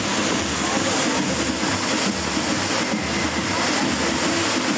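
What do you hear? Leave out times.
Tall water jets of a large show fountain spraying and falling back into the water: a loud, steady rush of water noise without pauses, with voices of an audience mixed in.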